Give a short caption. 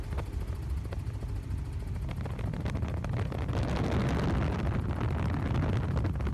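Robinson R44 piston helicopter in flight, heard from on board: a steady rotor beat over the engine.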